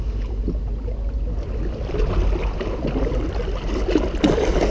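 Lake water lapping and splashing against shoreline rocks as a hooked fish is drawn in at the surface, with a louder splash near the end.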